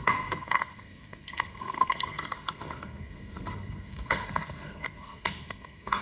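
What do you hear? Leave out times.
Plastic clamshell case of a manual Audio-Technica CD cleaner being handled and prised open: faint scattered sharp plastic clicks and small scrapes.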